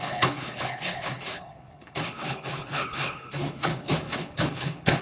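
Grill brush scraping back and forth over gas-grill grates, a rasping scrub of about two to three strokes a second with a short pause about one and a half seconds in: the grates are being scrubbed clean of old residue.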